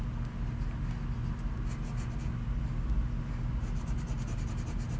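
A Crayola marker rubbing steadily back and forth on a styrofoam printing plate, colouring in an area.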